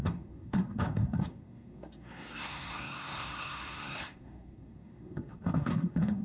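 Clicks and knocks as an Originiq cordless electric spice grinder is handled, then its small motor runs with a steady whine for about two seconds, grinding seasoning into a pot. More clicks and knocks of handling follow near the end.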